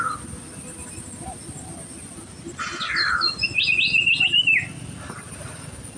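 Forest birds calling: a falling whistle near the start and another a little past two and a half seconds in, then a quick run of chirps about three and a half to four and a half seconds in. A steady high insect drone runs underneath.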